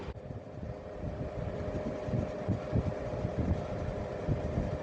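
A rusty driveshaft yoke's U-joint bore being scrubbed by hand with a Scotch-Brite abrasive pad, giving a rough scratching with irregular knocks of metal being handled, over a steady machine hum.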